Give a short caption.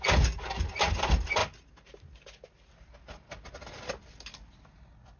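Cardboard and duct tape being handled and fitted by hand: irregular rustling, tapping and scraping.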